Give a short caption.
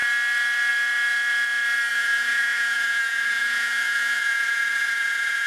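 Performax plunge router in a router table, spinning a 1/4" solid carbide downcut spiral bit through 3/4" MDF as the board is turned on a circle-cutting jig, a steady loud high whine with the noise of the cut.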